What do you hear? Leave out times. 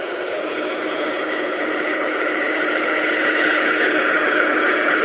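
Radio-controlled Tamiya 1/14 King Hauler truck driving, a steady engine-like sound with several held tones that grows louder as the truck comes closer.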